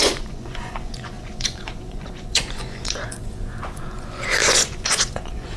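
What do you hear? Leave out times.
Biting and chewing into a whole peeled pineapple eaten with no hands.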